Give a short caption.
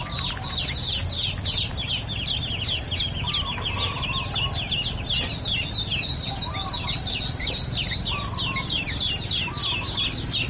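Many newly hatched ducklings peeping nonstop, short falling peeps overlapping one another.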